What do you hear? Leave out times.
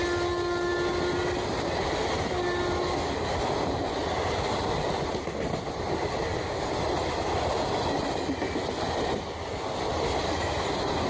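WAP4 electric locomotive and its passenger coaches approaching and rolling past.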